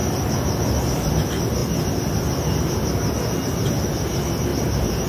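Insects chirping in a steady, high-pitched pulsing trill.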